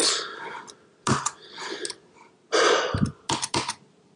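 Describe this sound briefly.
Typing on a computer keyboard in short irregular bursts of key clicks, with a few sharper single clicks between them.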